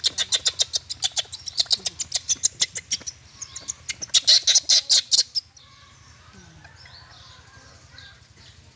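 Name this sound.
animal calls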